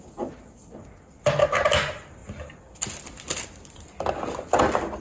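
Small plastic trimmer attachments handled in the hands: three short bursts of clicks and knocks with light rustling.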